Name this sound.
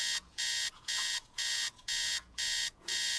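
alarm clock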